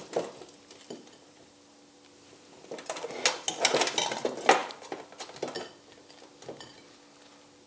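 Light clicks and knocks of the Ninja Foodi's metal grill and panini press attachment being opened and handled, with a busier stretch of soft rustling and knocking in the middle as a bread roll is set onto the ridged grill plate.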